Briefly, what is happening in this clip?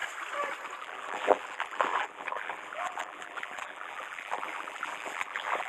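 Footsteps splashing and scraping through a shallow rocky stream. Bamboo grass and brush rustle continuously against the walker.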